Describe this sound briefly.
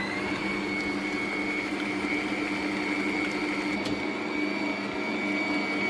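Bosch stand mixer's motor running with a steady whine as its beater works cake batter in the bowl.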